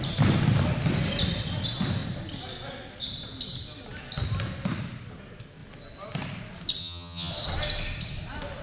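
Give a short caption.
Live high-school basketball game sound in an echoing gym: a basketball dribbling and bouncing, sneakers squeaking on the hardwood, and players' and spectators' voices.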